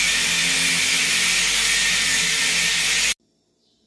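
Corded electric drill running steadily as it bores into the wall, then stopping abruptly about three seconds in.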